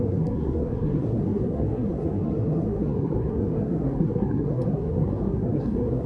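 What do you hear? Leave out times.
Steady low drone of an Airbus A320's engines and air noise heard inside the passenger cabin, even and unchanging.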